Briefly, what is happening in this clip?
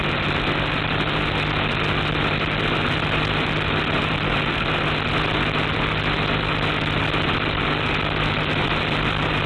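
A race boat's Chevy engine, heard from on board, running at a steady, unchanging pace with no revving. It is held back from full speed because of an oil pressure problem.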